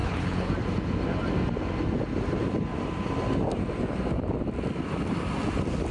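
Boat engine running steadily, with wind buffeting the microphone and a wash of sea noise.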